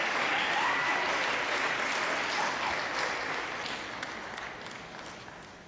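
Audience applauding, with a few cheers near the start, the applause dying away over the last couple of seconds.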